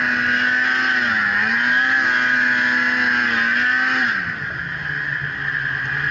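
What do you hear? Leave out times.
Polaris snowmobile engine running at high revs.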